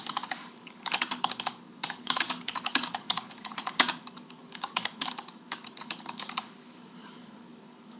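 Typing on a computer keyboard: a quick run of keystrokes that thins out about halfway through and stops about a second before the end.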